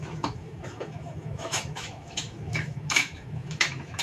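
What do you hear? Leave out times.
Eating sounds.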